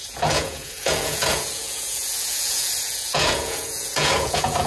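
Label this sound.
frying pan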